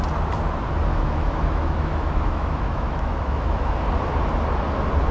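Steady low rumble of road traffic, swelling slightly near the end as a vehicle comes closer.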